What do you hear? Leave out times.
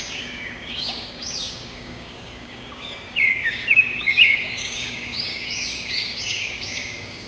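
A bird singing.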